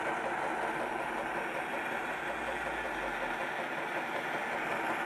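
Robinson hot air engine running at speed, with the steady rushing hiss of its small gas burner and a faint regular beat from the engine's moving parts.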